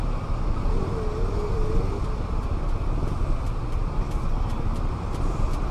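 Road traffic noise: a steady low rumble of vehicle engines in slow, stopped traffic, heard from the camera's vehicle.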